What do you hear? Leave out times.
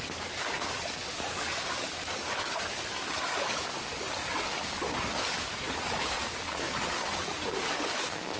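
Steady rain falling on standing floodwater.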